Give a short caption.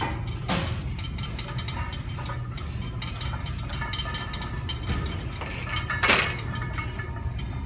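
Loaded barbell being deadlifted, 317 lb for reps: the iron weight plates clink against the bar a few times.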